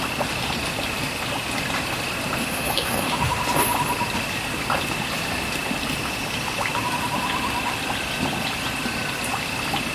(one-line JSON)
{"title": "TaoMi Li., 青蛙阿婆的家 Puli Township - In the morning", "date": "2015-04-30 05:42:00", "description": "Bird calls, Crowing sounds, The sound of water streams, Sound of insects\nZoom H2n MS+XY", "latitude": "23.94", "longitude": "120.94", "altitude": "470", "timezone": "Asia/Taipei"}